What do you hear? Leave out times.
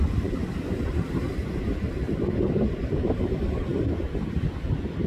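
Ocean surf breaking and washing up a sandy beach, a steady low rumble with small rises and falls.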